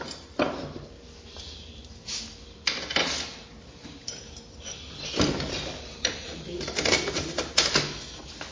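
Scattered metallic clinks and knocks at uneven intervals as the Honda CG 150 Titan's rear wheel, new sprocket and axle parts are handled and worked back into place.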